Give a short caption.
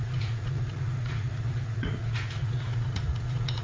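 Scattered light metal clicks and taps as steel bolts are fitted up through a steel workbench into the threaded underside of a Bonfiglioli final drive motor and the housing is shifted to line up, over a steady low hum.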